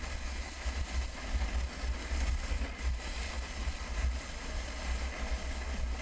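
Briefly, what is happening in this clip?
Plastic snow sled sliding fast down an icy track, its base scraping and rattling over the ice, with wind rumbling on the camera's microphone.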